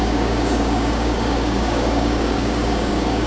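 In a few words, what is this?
electric hum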